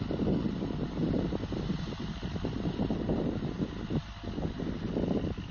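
Kubota MU4501 tractor's four-cylinder diesel engine running under load as it pulls a full-depth plough through soil, a low, uneven engine noise.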